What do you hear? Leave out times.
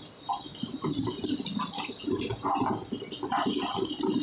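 Ring donuts frying in a pan of hot oil.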